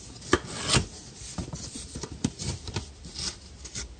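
Cardboard box being opened by hand: flaps scraping and rubbing against each other, with two sharper rasps about half a second and a second in, then lighter rustling.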